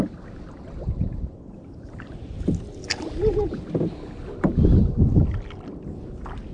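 Canoe under way with paddle strokes in the water and a few sharp knocks, while wind buffets the microphone in gusts.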